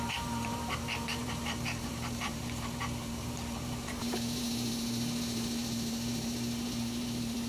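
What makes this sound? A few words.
dog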